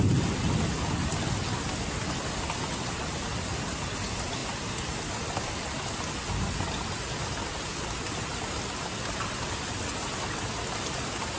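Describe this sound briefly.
Steady rain with rolling thunder.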